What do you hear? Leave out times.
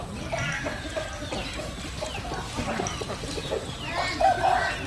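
Chickens clucking and calling in short, varied bursts, with one longer held call.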